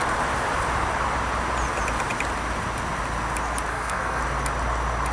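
Steady outdoor background rush, with faint scattered high ticks throughout.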